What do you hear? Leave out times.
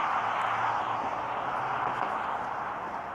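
Cars passing on the road alongside, each swelling and fading over steady traffic noise.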